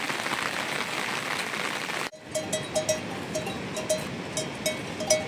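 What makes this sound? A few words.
livestock bell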